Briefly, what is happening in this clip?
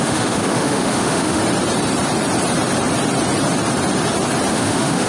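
Water rushing steadily out from under a dam's sluice gate and churning into white water below.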